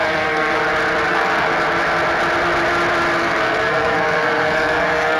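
FPV racing quadcopter's brushless motors and propellers whining steadily in flight, heard close from the onboard camera, with several steady pitches that sag slightly near the end as the throttle eases.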